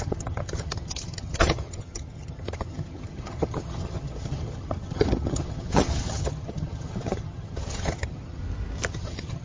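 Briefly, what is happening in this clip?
Gift wrapping paper and a cardboard gift box being handled and torn open: irregular crinkling and tearing sounds, over a steady low rumble.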